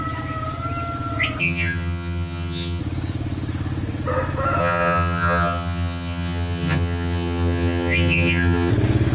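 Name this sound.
bulbul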